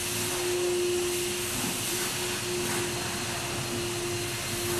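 A steady mechanical hum holding one pitch, dropping out briefly a few times, over a constant hiss.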